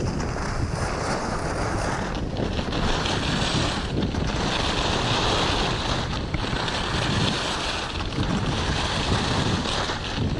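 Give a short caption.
Wind buffeting the microphone of a skier's body-worn camera, mixed with skis hissing and scraping over packed snow on a downhill run.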